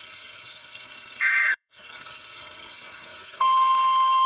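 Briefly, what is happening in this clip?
NOAA Weather Radio warning alarm tone.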